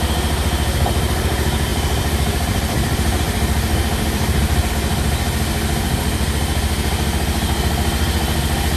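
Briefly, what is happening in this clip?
Large sawmill band saw running steadily, its blade sawing lengthwise through a rain tree log, over a constant low motor hum.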